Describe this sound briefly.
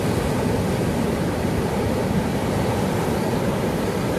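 Rough sea surf breaking and foaming over coastal rocks.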